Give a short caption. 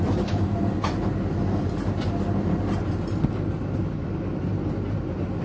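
Household laundry machines running together, an Electrolux tumble dryer with its drum turning and washing machines.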